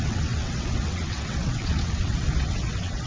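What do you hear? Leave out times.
Steady rain falling.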